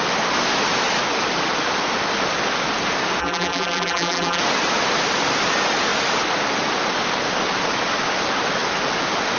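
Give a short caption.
Water cascading over rocks in a small waterfall and rocky stream: a steady, unbroken rush.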